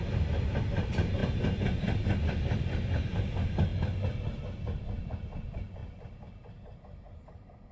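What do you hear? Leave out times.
Covered car-carrier freight wagons rolling past close by: a steady rumble of steel wheels on the rails with a rhythmic clickety-clack.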